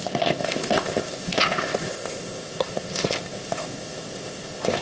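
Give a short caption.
Scattered light clicks and taps of a baby's plastic snack cup being handled and knocked about, in a few small clusters with quiet between.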